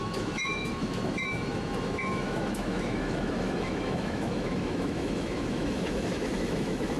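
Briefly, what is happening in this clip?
Freight train led by an EMD GP30 diesel locomotive.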